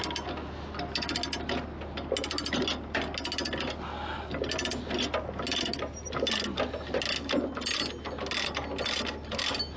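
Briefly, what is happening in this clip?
Ratchet chain binder being worked by hand on a trailer's load chain.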